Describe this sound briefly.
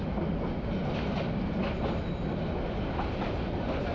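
Agnibina Express passenger train of Bangladesh Railway running at speed, heard from inside the carriage: a steady rumble with the wheels clattering over rail joints in irregular runs of clicks.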